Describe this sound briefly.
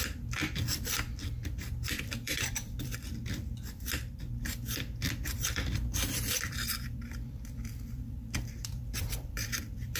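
Quick back-and-forth rubbing strokes from cleaning the metal housing of an old GE bench grinder.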